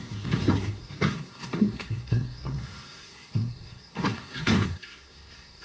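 A series of knocks and clunks, about six, the loudest near the end, as a plate and things are set down on a wooden table, over a faint steady high-pitched tone.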